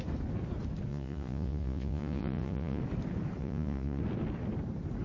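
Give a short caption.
Wind buffeting the microphone, a steady low rumble throughout.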